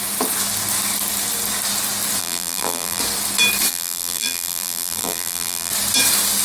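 Thick tomato gojju sizzling as it fries in a non-stick pan while a spatula stirs it. A steady hiss runs underneath about six sharp clacks of the spatula scraping and knocking against the pan, the loudest about halfway through and another near the end.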